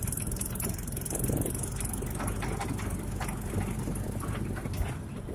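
Small motorcycle engine running steadily while riding over a rough, potholed road, with frequent knocks and rattles from the bumps.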